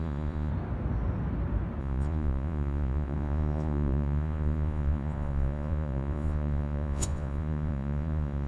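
A steady low outdoor rumble, then near the end a single sharp click as a golf driver strikes the ball off the tee.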